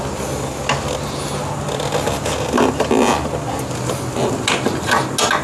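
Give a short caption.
Irregular metallic clinks and taps as a steel T-rod and a long screwdriver knock against the motorcycle frame and the hard plastic air-filter housing while the housing is levered out. A faint steady low hum runs underneath.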